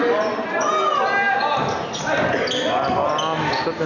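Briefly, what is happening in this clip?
Basketball dribbling and bouncing on a hardwood gym floor during live play, with voices from the players and crowd echoing in the gym.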